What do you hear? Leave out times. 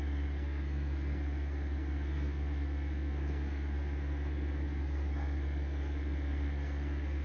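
An engine idling steadily with a deep, unchanging hum.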